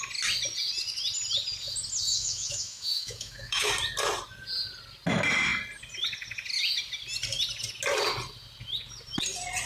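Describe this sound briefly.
Metal spoon clinking and scraping against a stainless steel saucepan as a thick cream and cheese sauce is stirred, with a bird chirping in quick high trills much of the time.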